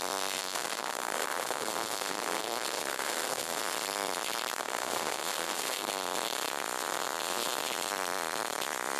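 Short-circuit MIG welding arc from an HTP welder set to about 200 inches per minute wire feed and 17 volts, laying a stacked-dimes fillet weld on 1/8-inch plate. It gives a steady crackle and buzz.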